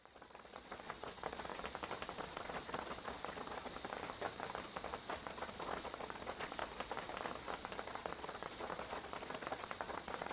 富陽自然生態公園, Da'an District, 台北市 - Cicadas cry and rain
Thunder, in the park, Rainy Day
Zoom H2N MS+XY